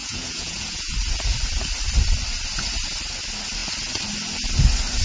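Steady high background hiss, with a low rumble that swells twice, about one and a half seconds in and again near the end.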